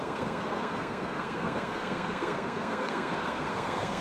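A fast-flowing river running high, rushing past the bank in a steady wash of water noise.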